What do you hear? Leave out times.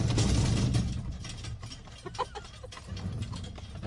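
Steady rumble of a horse-drawn cart rolling along a paved road.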